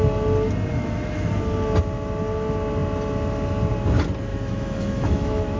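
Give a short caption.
Volvo EW160A wheeled excavator's diesel engine and hydraulics running steadily under load, heard from inside the cab.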